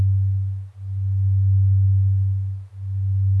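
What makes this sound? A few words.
binaural beat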